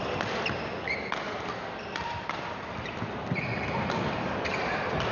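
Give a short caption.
Badminton doubles play in a large hall: sharp racket strikes on the shuttlecock and short squeaks of court shoes, over a steady hubbub of voices and play from neighbouring courts.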